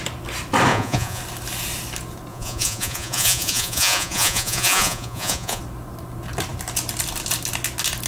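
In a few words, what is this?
card packs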